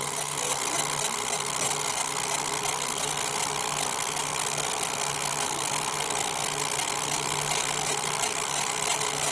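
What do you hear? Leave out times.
Fiber laser marking machine deep-engraving a relief into a metal block.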